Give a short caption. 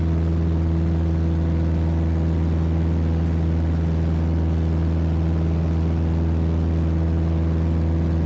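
Steady drone of a light single-engine propeller plane's engine and propeller in flight, heard from inside the cockpit, holding one even pitch and level throughout.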